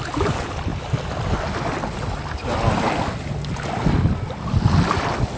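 Wind buffeting the microphone over a choppy lake, with small waves lapping at the bank.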